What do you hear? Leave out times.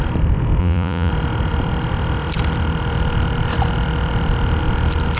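Wind rumbling on the microphone, with a faint steady hum above it and a few sharp clicks.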